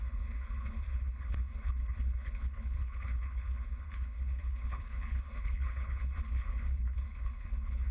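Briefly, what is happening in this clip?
Four-wheel-drive vehicle driving down a rough dirt track: a steady low rumble of engine and tyres, with scattered knocks and rattles over bumps.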